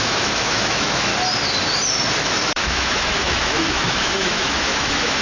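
Steady outdoor ambient hiss with a few faint, high bird chirps, briefly broken about three seconds in.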